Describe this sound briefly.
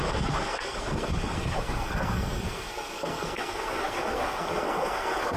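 River water rushing and lapping around a small kayak drifting down a current, with uneven louder surges and splashes.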